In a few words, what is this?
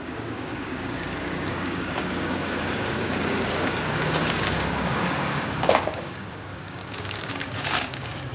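plastic bag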